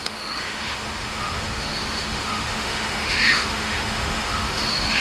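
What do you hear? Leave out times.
Gulls calling as a flock takes flight, flushed by a running dog.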